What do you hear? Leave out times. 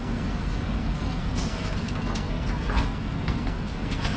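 A steady low mechanical rumble.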